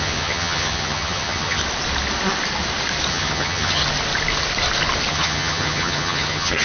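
Wet chilli masala paste being ground on a stone grinding slab with a stone roller (ammi kallu): a steady wet scraping, with a light click near the end.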